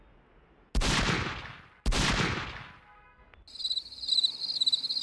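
Two sudden loud bangs about a second apart, each dying away over about a second. They are followed by a brief tone and then a rapid, regular high-pitched chirping pattern.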